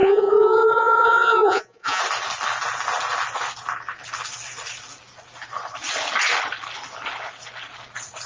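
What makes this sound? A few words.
human voice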